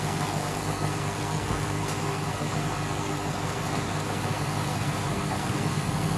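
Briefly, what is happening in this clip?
Steady low hum and rumble of a running engine, unchanging throughout.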